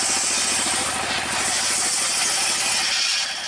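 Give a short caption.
Old diesel engine running steadily and driving a large circular saw table.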